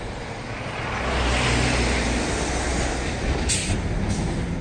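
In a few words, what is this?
traffic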